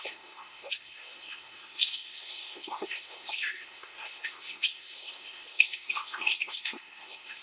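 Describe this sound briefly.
Hands splashing water onto a face over a sink to rinse it: faint scattered splashes and drips.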